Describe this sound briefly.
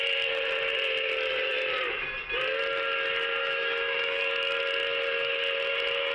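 Pere Marquette 1225, a 2-8-4 Berkshire steam locomotive, approaching with a low rumble.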